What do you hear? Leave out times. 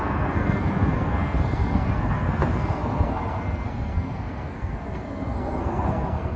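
City street traffic: cars and a streetcar passing, heard as a steady road rumble with several swells as vehicles go by.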